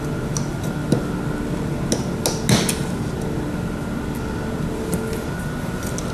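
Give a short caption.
Small scattered clicks and handling noise as a pry tool and fingers work the flex-cable connectors on a phone's logic board.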